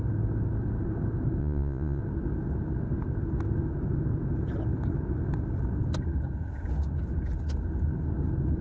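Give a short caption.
Car cabin noise while driving: a steady low rumble of engine and tyres on the road, with a few faint clicks and ticks.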